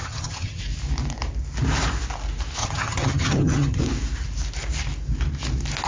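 Work gloves rustling and rubbing as hands handle and try to open a pair of rusty, jammed pliers, with scattered small clicks and a dull knock about three seconds in.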